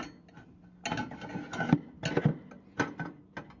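Sheet-metal wood-chip loader tube of a Masterbuilt electric smoker, loaded with wood chips, scraping and clunking as it is pushed into the smoker's side port, in several short bursts.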